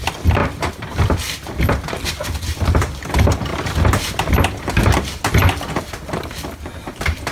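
Irregular metal clicks and knocks from a seized 1977 VW Type 2 bus sliding-door hinge clamped in a bench vise, as its stuck part is worked back and forth to free it.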